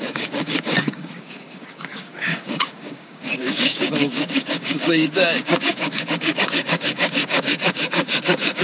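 Folding hand saw cutting through a pine log to free a carved cup blank. A few slow, uneven strokes and a sharp knock about half a second in, then fast, even back-and-forth strokes from about three and a half seconds in.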